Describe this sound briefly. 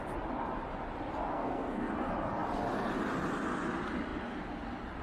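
Road traffic on a busy city avenue.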